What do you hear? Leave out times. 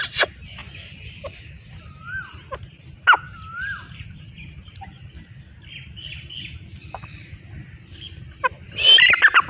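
Grey francolin calling: soft, short rising-and-falling notes.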